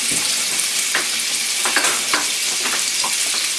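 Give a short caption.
Cubed chicken sizzling steadily in melted bacon grease in a stovetop pan, with scattered short pops and clicks.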